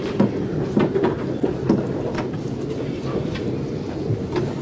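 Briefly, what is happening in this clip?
Room noise of people getting up and moving about: scattered short knocks and clicks from furniture and footsteps over a steady background hum.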